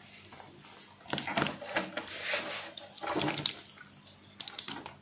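Multimeter test probes and their plastic protective caps being handled: a few faint clicks and scrapes.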